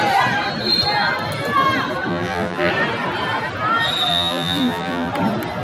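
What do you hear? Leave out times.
Many voices talking at once across a large, echoing hall, with several short high-pitched tones heard over them.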